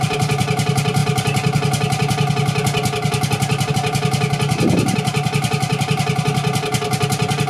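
Hatz H42 stationary diesel engine running steadily, heard at its exhaust outlets: a rapid, even exhaust beat, with one brief louder sound about halfway through.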